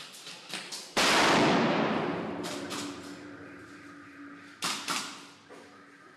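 An airsoft stun grenade going off about a second in: a very loud bang whose noise trails away over the next few seconds, after a few light clicks. A little past four and a half seconds in come two sharp cracks close together.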